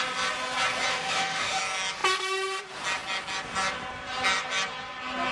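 Lorry air horns sounding over and over, several pitched horns overlapping, with a separate short horn blast about two seconds in.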